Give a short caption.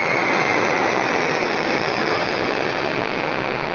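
Audience applauding steadily, with a thin high tone running through it.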